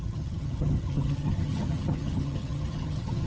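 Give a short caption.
Jeep Cherokee towing a wheeled log arch with a suspended oak log over a rough woods trail. A steady low engine drone runs under frequent clanks and rattles from the hitch and the arch as they bounce over bumps.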